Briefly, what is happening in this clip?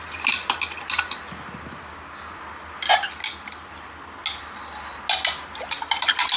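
A thin stirrer clinking rapidly against the inside of a small glass beaker, stirring licorice and bearberry powder into warm distilled water to dissolve them.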